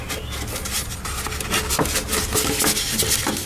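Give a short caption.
Paper template rustling and crinkling as hands press and form it into place against the body.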